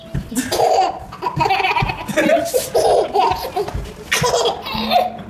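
Hearty laughter in repeated bursts, with a few dull low thumps mixed in.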